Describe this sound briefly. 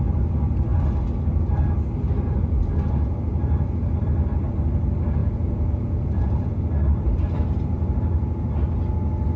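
Tsugaru Railway stove train running, heard from inside a coach.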